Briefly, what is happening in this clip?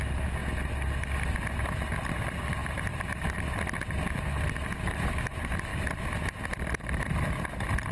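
Spec Racer Ford's engine running at track speed during an onboard lap.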